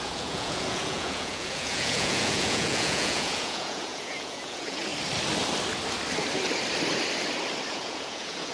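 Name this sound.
ocean waves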